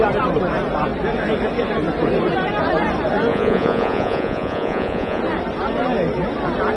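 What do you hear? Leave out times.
A large crowd talking all at once: many voices overlapping in a dense, steady babble, with no single speaker standing out.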